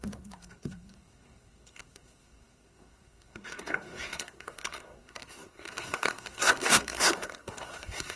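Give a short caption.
Small craft items being handled.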